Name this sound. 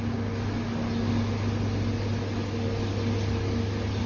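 electric fan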